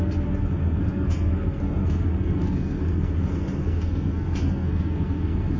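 Onboard running noise of a South Western Railway Class 158 diesel multiple unit: a steady, loud low rumble of engine and wheels on rail, with a faint steady whine and a few light clicks.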